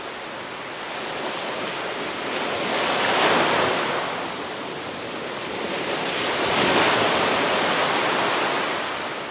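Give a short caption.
Ocean waves washing in.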